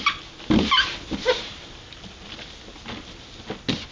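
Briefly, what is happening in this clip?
Damp shredded newspaper rustling and crackling as a hand stirs it as worm-bin bedding in a plastic storage tote.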